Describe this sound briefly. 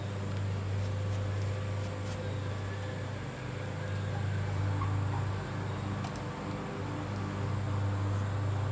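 A steady low mechanical hum with a few fainter overtones above it, swelling and easing slightly in level.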